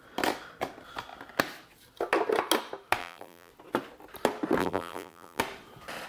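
Parts of a Ninja drip coffee maker being fitted back on: the filter basket, the plastic water reservoir and the glass carafe set into place with a series of irregular knocks, clicks and clunks.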